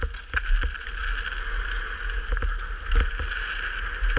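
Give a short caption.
Mountain bike ridden fast down a dirt downhill track, heard from a camera on the bike or rider: a steady low wind rumble on the microphone and the hiss of tyres rolling over dirt and gravel, with frequent knocks and rattles as the bike hits bumps.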